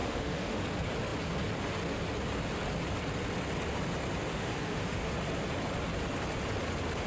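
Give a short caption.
Loud, steady rush of a creek cascade and waterfall pouring over rock.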